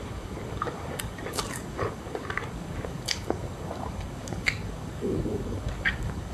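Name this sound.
eating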